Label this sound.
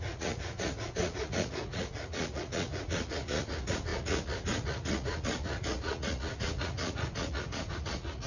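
hacksaw blade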